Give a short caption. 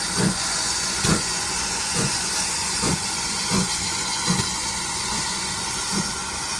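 GWR steam tank locomotive setting off.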